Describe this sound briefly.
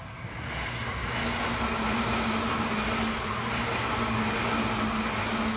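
Seibu Ikebukuro Line electric train passing over a level crossing.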